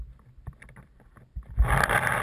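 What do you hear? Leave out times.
Dense, rapid crackling and rustling of dry leaves and brush, with clattering handling noise on a head-mounted camera, as a paintball player moves through the woods.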